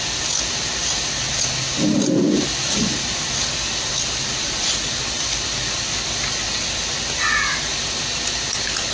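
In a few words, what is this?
knife chopping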